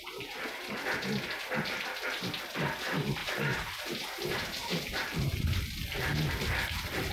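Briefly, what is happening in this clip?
Water spraying from a hose onto a wet concrete floor, a steady rushing hiss.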